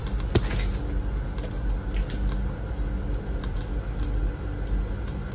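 A few light, scattered clicks and ticks over a steady low hum, the sharpest click about half a second in.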